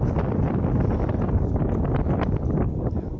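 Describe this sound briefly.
Wind buffeting the camera's microphone: a loud, steady low rumble with irregular gusty crackles.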